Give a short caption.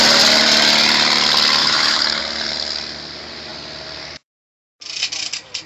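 Light biplane's piston engine flying overhead.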